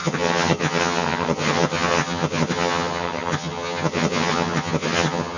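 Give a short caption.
Ziegelstein by Vivid Pyrotechnics, a 120-shot, 30 mm F3 fan compound firework, firing continuously: a rapid, unbroken run of tube launches and bursts with no pauses.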